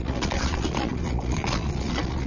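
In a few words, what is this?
plastic packet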